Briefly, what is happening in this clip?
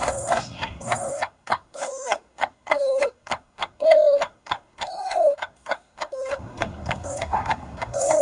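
Clock ticking with rapid, even ticks, standing for a time bomb counting down, with faint sliding pitched sounds between the ticks.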